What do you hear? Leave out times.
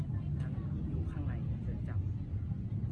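Steady low rumble of street traffic, with scattered voices of passers-by over it.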